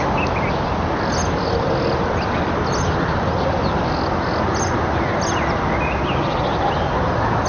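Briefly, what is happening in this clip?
Outdoor ambience of many small birds chirping in short repeated calls, over a steady background noise.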